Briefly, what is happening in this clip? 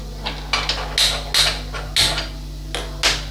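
Lifelong glass-top gas stove's igniter clicking as the burner knob is pressed and turned.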